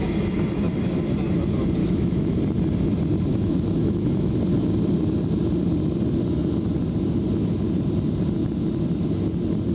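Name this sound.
jet engine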